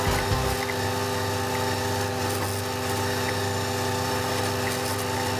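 Valtra A93 tractor's diesel engine running steadily under load while driving an Agrimaster KP2600 flail mower through the PTO. The engine's drone and the spinning flail rotor make a constant, even mechanical sound.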